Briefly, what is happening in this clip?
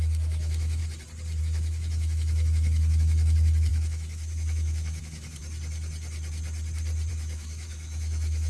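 Hand-drill fire by friction: a basswood drill plug on a northern arrowwood shaft spinning back and forth in the socket of a cedar hearth board, a rubbing grind that comes in strokes.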